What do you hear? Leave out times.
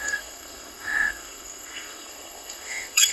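Red-wattled lapwing calling in faint series of short, repeated notes, several to a burst, mixed with thinner high chirps.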